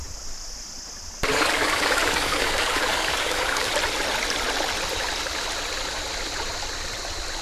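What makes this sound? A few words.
stream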